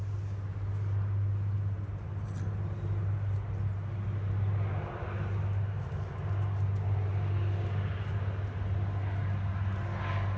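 A steady low machine hum, like a motor running, with a second fainter tone above it. Brief faint noises come about halfway through and again near the end.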